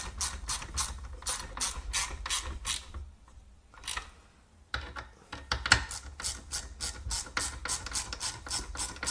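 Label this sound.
ratchet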